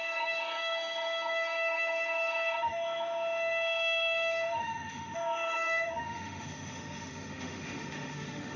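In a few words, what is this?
train horn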